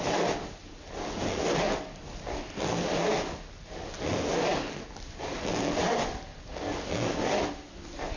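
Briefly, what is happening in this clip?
Smovey swing rings, hollow plastic rings with steel balls inside, swung around the body.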